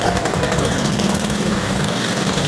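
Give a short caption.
A steady stream of Vespa and Lambretta scooters riding past, many small engines running together, with single scooters rising and falling in pitch as they go by.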